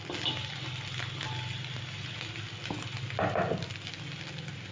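Fried rice with egg sizzling in a metal wok, with a metal spatula scraping and tapping against the pan as it is stirred. Two louder sharp clatters come about three and a half seconds in.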